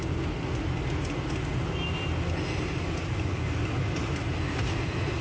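Steady low rumble of motor vehicle traffic, with a few faint clicks.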